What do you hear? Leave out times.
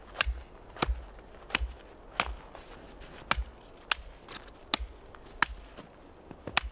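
Axe chopping the branches off a small pine tree.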